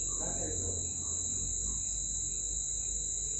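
A steady, unbroken high-pitched whine in the background over a low hum, with a faint murmur of voice about half a second in.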